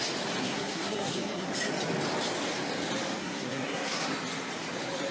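Container freight train's loaded flat wagons rolling past at close range, a steady rumble of wheels on the track with a few sharp clacks, the loudest a little over three and a half seconds in.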